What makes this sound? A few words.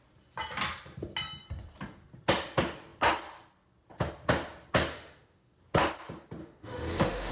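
hammer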